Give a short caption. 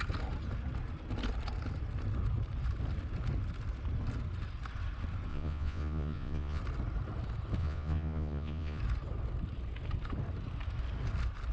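Wind buffeting the microphone of a camera on a moving electric mountain bike, a steady low rumble, with scattered clicks and knocks from the ride over rough ground.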